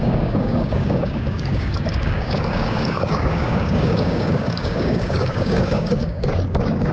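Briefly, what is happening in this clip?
Wind buffeting the microphone of a board-mounted action camera, over rushing, splashing water as a kiteboard planes across the surface.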